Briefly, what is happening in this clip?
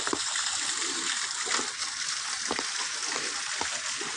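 A small waterfall trickling and splashing down a rock face: a steady hiss of falling water, with scattered light clicks.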